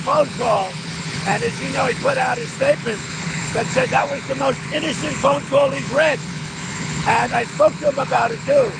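A man talking over a steady whine and hum from the turbine engines of the presidential helicopter running behind him.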